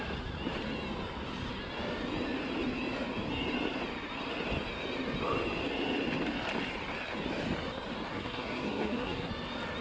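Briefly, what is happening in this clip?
Electric mountain bike ridden over a dirt trail: a steady wavering motor whine over tyre rumble, with frequent small rattles and knocks as the bike goes over bumps.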